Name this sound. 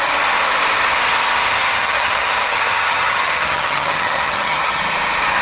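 dump truck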